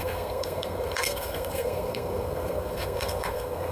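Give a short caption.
Sparse sharp clicks and a brief scrape, from the small plastic and rubber parts of an HID headlight kit (bulb, wiring connectors and rubber boot) being handled and fitted together, over faint room tone with a steady hum.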